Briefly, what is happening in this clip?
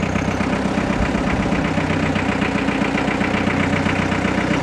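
Steady, loud mechanical drone like a running engine, with a faint high whine that comes and goes.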